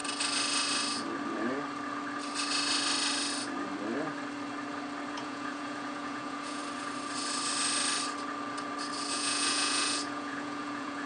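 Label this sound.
wood lathe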